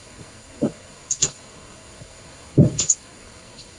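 A handful of faint computer mouse clicks over near silence, some in quick pairs, while a file is being searched for.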